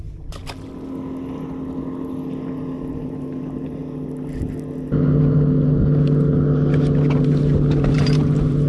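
Bow-mounted electric trolling motor on a bass boat, humming steadily. About five seconds in it steps up in speed and gets louder.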